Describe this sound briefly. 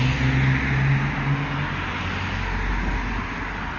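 A motor vehicle driving past.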